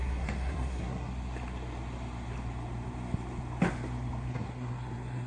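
Yamaha outboard motor on a pontoon boat running steadily under way, a low even hum. A single sharp knock sounds about four seconds in.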